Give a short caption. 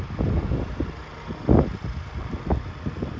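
Wind buffeting the microphone in irregular gusts, with a faint steady hum beneath.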